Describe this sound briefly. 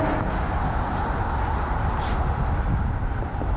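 Wind rushing over the microphone of a camera on a road bike descending at speed, a steady low rumble with road hiss.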